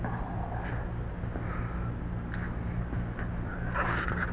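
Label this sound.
handling noise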